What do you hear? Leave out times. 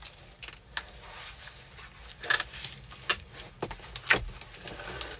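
Packing noises: a shirt rustling as it is folded and a cardboard shipping box being handled and taped with a tape gun.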